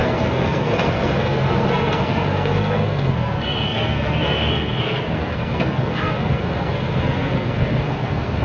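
Motor tram running in street traffic: a steady engine rumble with rolling noise, and a brief high squeal about four seconds in.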